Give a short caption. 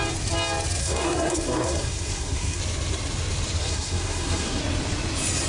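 Diesel freight locomotive sounding its multi-chime horn.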